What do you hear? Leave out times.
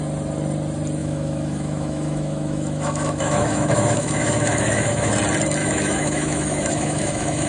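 Metal-cutting bandsaw running, its blade sawing through a steel part to part it off the round-bar blank.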